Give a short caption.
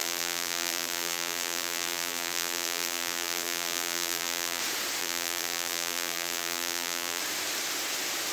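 Heavy rain pouring down steadily on a garden path and plants: a dense, even hiss with no letup.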